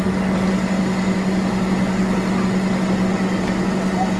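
Steady mechanical hum with a constant low tone, like a fan or motor-driven kitchen appliance running.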